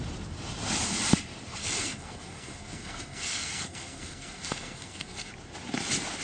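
Nylon camping gear rustling and swishing in several irregular bursts as a rolled sleeping pad is handled and a stuff sack is shaken out. A sharp knock about a second in is the loudest sound.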